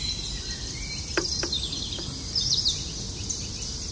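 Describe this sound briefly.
Outdoor ambience of birds chirping and twittering continuously at a high pitch, over a low rumble.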